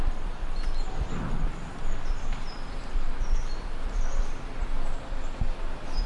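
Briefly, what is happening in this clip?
Small birds chirping in the trees, many short high calls, over a steady low background rumble.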